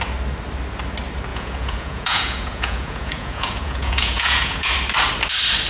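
Metal rope-access hardware clicking and rattling as a descender is fitted onto the rope: one sharp click about two seconds in, then a quick cluster of clicks near the end.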